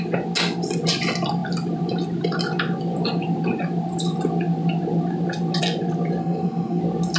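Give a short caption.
Crab legs being picked apart by hand: scattered clicks and snaps of shell.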